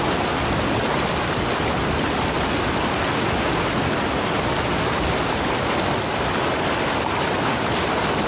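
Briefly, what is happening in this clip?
Steady rush of a river flowing over rocks, an even, unbroken wash of water noise.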